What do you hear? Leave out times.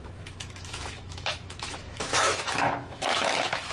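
Plastic sleeves and paper packaging crinkling and rustling as sticker kits are handled and lifted out of a box.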